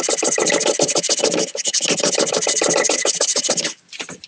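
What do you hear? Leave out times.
Fast, continuous scraping strokes of an abrasive worked along a steel knife blade clamped in a bench vise, hand-finishing the blade.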